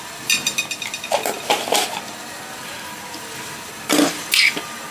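Metal fork clinking and knocking against a ceramic bowl of grated olives as the mixing starts. There is a short ringing clink about half a second in, and a few sharp, louder knocks about four seconds in.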